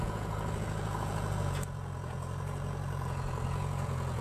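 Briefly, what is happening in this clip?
Diesel engines of a JCB 3DX backhoe loader at work and a Swaraj tractor standing by, running steadily.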